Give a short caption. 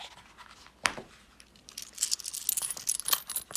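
Leather wallet being folded and handled: the leather rustles and rubs, broken by a few sharp clicks.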